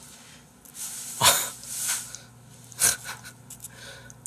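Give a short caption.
A man chuckling under his breath.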